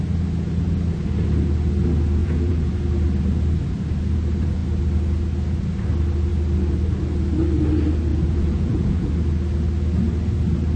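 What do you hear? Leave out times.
Diesel engine of a Kobelco crawler excavator running under working load as it digs rubble and swings to a dump truck, a steady low drone that dips and comes back a few times, with a few faint knocks of rock.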